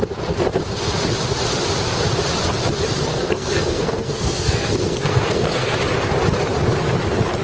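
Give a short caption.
Steady road and wind noise inside a moving car, with wind buffeting the microphone.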